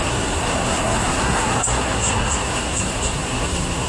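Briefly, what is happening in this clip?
Small songbirds giving runs of short, very high, thin call notes several times, with a few faint clicks, over a steady background hiss.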